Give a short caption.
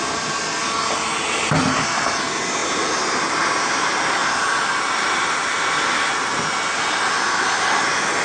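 Electric heat gun blowing steadily, warming the headlight housing to soften its sealant before the lens is refitted.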